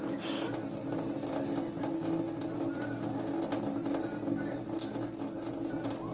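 Thin stream of tap water running into a steel sink, an even hiss with small clicks and splashes, over a steady low hum.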